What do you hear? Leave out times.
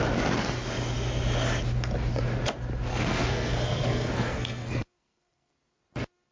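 Straight-edge rail cutter's cutting head scraping along its rail as the blade slices through poster-mounted foam core, in long strokes with brief pauses.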